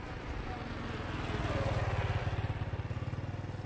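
A motorcycle engine passing close by: its pulsing running sound swells to its loudest about halfway through, then fades as it moves away.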